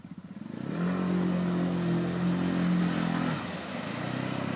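Yamaha Grizzly 700 ATV's single-cylinder engine idling, then revved up about a second in and held steady for two or three seconds before easing back, with its wheels churning through deep water.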